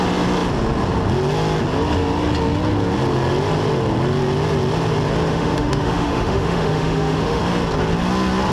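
Dirt late model race car's V8 engine heard from inside the cockpit, loud and continuous, its pitch repeatedly falling and rising as the throttle is lifted and reapplied.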